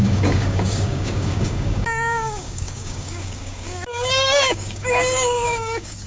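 A young child crying in three drawn-out wails, each about half a second to a second long and falling off at the end, starting about one and a half seconds in. Before the crying there is low, indistinct rustling and handling noise.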